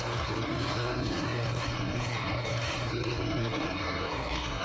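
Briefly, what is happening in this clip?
A quiet single-line tune.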